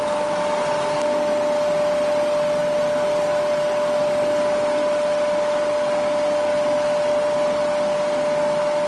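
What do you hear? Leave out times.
Wood lathe running steadily: an even machine hum with a constant whine over a hiss.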